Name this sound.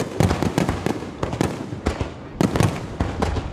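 fireworks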